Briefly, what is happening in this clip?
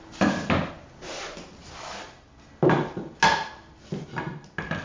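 Wood flooring planks knocking and sliding against each other as they are handled and set down on the floor: a series of sharp wooden knocks.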